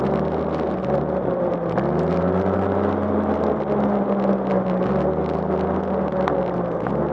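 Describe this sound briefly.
2012 Arctic Cat F1100 Turbo snowmobile's turbocharged four-stroke twin running hard at trail speed, its pitch dipping and climbing again several times as the throttle is eased and reopened through the bends.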